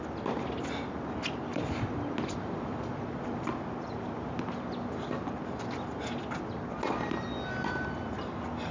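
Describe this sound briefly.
Tennis racket striking the ball on serve after serve.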